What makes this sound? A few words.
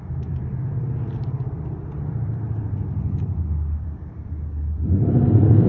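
engine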